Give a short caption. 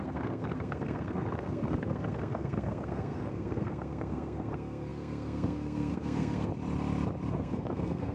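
Wind rushing over the microphone while riding pillion on a moving motorcycle, with the motorcycle's engine running steadily underneath.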